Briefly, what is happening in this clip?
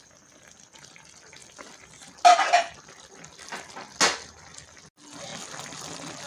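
Chicken feet simmering in coconut-milk sauce in a pan.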